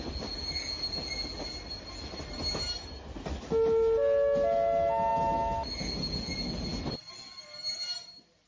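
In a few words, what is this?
train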